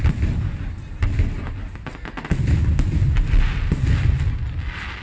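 Aerial firework shells bursting in a rapid barrage: many sharp bangs in quick succession over a continuous low rumble.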